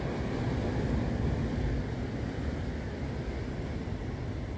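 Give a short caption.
Sea surf breaking over and washing around rocks, a steady rushing that rises and falls in slow swells.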